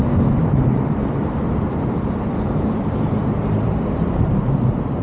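Steady city traffic noise rising from a busy multi-lane road below, a dense low rumble of cars and buses. It cuts off suddenly near the end.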